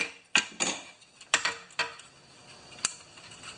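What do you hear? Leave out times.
Irregular light metallic clicks and clinks, in clusters, of needle-nose pliers and the coiled recoil spring being worked by hand in the starter housing of a Honda HRA214 mower, as the spring end is bent back into shape.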